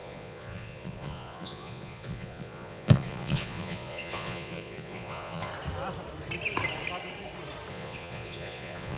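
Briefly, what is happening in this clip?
Badminton play in a large, echoing sports hall: irregular sharp racket strikes on the shuttlecock and footfalls.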